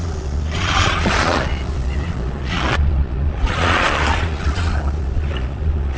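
Small waves washing up onto a sandy shore, a short swish every second or two, over a steady low wind rumble on the microphone.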